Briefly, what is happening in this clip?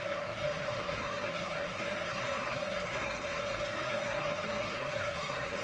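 Embraer 170's twin turbofan engines running, a steady rushing noise with one constant whine through it.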